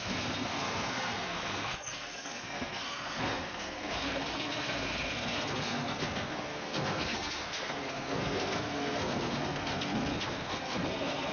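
Peterbilt 520 garbage truck's diesel engine running under hydraulic load as the McNeilus ZR automated side arm grabs a wheeled trash cart, lifts and tips it into the hopper, and sets it back down. A few knocks of the cart and arm sound over the steady engine noise.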